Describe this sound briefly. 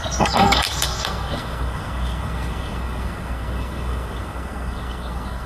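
Bergara B-14 bolt-action .22 LR rifle.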